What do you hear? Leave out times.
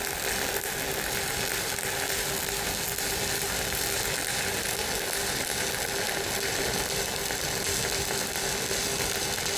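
Stick-welding arc running a 7018 electrode on steel plate at about 120 amps, giving a steady crackling sizzle with scattered sharp pops.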